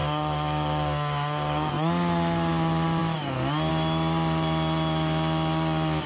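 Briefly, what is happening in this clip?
Stihl MS660 two-stroke chainsaw with a ripping chain, running at high throttle while it rips a larch log lengthwise along the grain.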